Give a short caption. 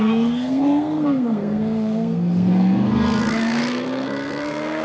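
BMW E92 M3's 4.0-litre S65 V8 accelerating hard as the car pulls away.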